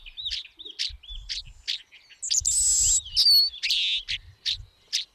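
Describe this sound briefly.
A flock of small dark birds calling: many short, overlapping chirps and whistles.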